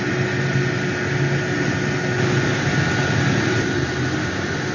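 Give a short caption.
Steady outdoor background noise with a hum of distant traffic and faint voices.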